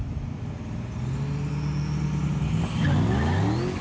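A turbocharged 3.8-litre V6 Buick Grand National and a Ford Mustang hold steady revs at the start line, then launch about three seconds in. The sound jumps sharply in loudness and the engine notes climb quickly in pitch.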